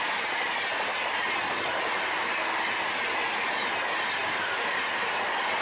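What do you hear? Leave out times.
A WAP-7 electric locomotive's horn sounds in three blasts, the last the longest, as the train comes up fast.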